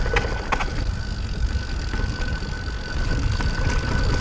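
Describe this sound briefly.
Yeti SB6 mountain bike ridden downhill over dirt and rock: a constant rush of wind on the microphone, tyres rolling on the trail, and frequent knocks and rattles as the bike goes over bumps.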